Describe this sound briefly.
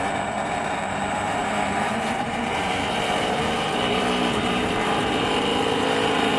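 Forklift running as it works a load onto a trailer.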